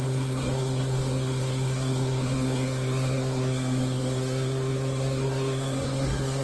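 75 hp Honda four-stroke outboard running steadily at towing speed, with wind and rushing water from the wake mixed in.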